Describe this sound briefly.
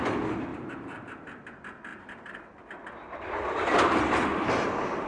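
Slack running through the couplers of a slowly moving train of tank cars: a quick run of clanks passing along the cars.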